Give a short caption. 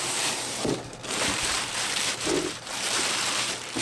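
Kitchen work sounds.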